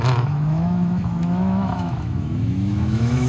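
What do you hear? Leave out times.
Suzuki Jimny off-road trial cars' engines revving as they drive up a dirt hill-climb section. The pitch rises and falls again and again as the throttle is blipped.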